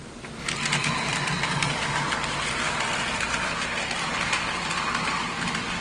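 N scale model tram running on the layout track: the steady whir of its small motor and wheels, with rapid irregular clicks of the wheels over rail joints and turnouts, coming in about half a second in.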